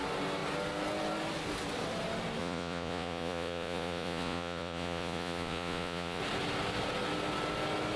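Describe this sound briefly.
Lexus IS300 race car's 3.0-litre inline-six heard from inside the cabin under hard acceleration.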